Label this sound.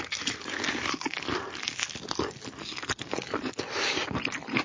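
chewing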